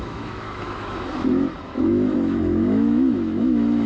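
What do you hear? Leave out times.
Dirt bike engine running under load on rough singletrack.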